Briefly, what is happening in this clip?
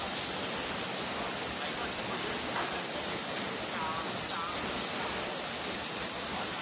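Steady, loud roar of foundry machinery around a stainless-steel melting furnace, unchanging throughout, with faint distant voices under it.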